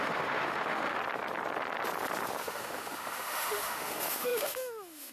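Air rushing over the microphone during a tandem parachute canopy's final descent, fading out about two and a half seconds in. Near the end, voices calling out with falling pitch.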